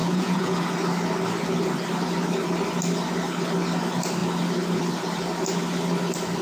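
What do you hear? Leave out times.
Steady hum and hiss of a computer's cooling fan, with about five short, sharp mouse clicks scattered through it.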